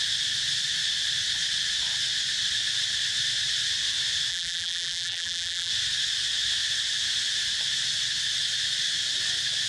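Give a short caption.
A steady, high-pitched insect chorus that holds an even level without rising or falling.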